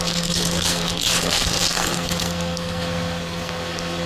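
Foil wrapper of a trading-card pack being torn open and crinkled by hand for about the first two and a half seconds, then dying away.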